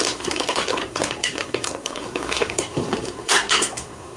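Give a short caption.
Thin plastic bag crinkling and rustling in irregular bursts as it is pulled off a boxed battery backup unit by hand.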